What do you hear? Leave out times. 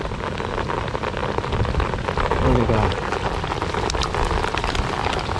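Steady rain falling on shallow marsh water, an even, dense patter with a few sharp ticks of single drops.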